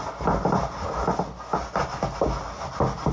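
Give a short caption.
Hand dishwashing of aluminium pots: bursts of sponge scrubbing with sharp knocks and clatters of metal against the sink.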